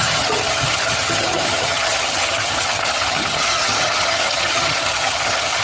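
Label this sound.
frying food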